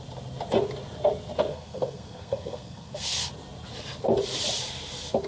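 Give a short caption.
Plastic top cover of a laser printer being lifted and set on its housing: a run of knocks and clicks.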